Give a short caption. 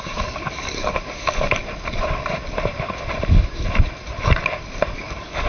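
Footsteps crunching and swishing through dry grass and brush at a walking pace, with irregular louder knocks.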